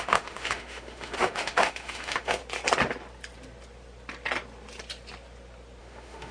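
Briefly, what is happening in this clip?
A shipping package being cut and pulled open by hand.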